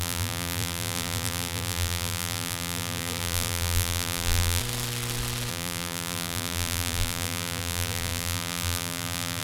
Soundscapes > Other
Acoustic Emissions from Corona Discharge in a Power Substation (500 kV - 60 Hz) - Recording date: May 13, 2025 - 15:00. - Recorder: Zoom, model H1N - Barreiras, State of Bahia, Brazil Citation: ARAUJO, R. L., Corona Discharge in a 500 kV Power Substation. Barreiras, Brazil.
60Hz, Corona, Discharge, Electric, Field, High, Power, Substation, Voltage